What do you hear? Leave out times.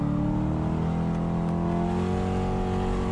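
Car engine revving hard during a burnout, its pitch rising and falling.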